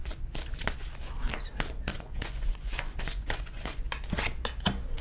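A deck of tarot cards being shuffled by hand: a quick, uneven run of small card clicks.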